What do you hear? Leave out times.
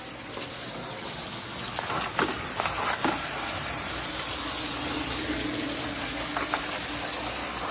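Water gushing and splashing down metal rain-gutter chutes, with wooden balls rolling in the stream and knocking against the gutters every so often. The water's sound shifts in character a couple of times.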